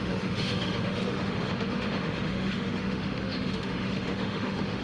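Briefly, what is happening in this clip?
A Caterpillar 345B L hydraulic excavator's diesel engine running under load, its pitch rising and falling as the machine digs and swings. Scattered clanks and rattles come from the steel bucket and the rock.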